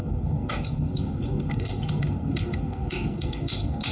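Scattered light clicks and taps of small plastic parts being handled, irregular and growing busier in the second half, over a steady low hum.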